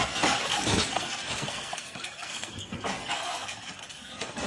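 Roof tiles of a pavilion breaking loose and crashing onto the paving below, a dense clattering shatter that is loudest in the first second and then thins into scattered clinks and knocks.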